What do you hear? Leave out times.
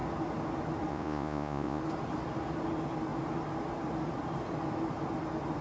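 Steady cabin noise of a Boeing 737-800 in flight, its CFM56-7B engines running: an even rush of air with a low hum and a few steady tones that do not change.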